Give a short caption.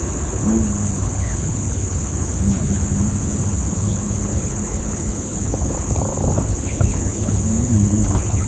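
Steady, high-pitched insect drone of crickets or cicadas, with a faint low hum beneath.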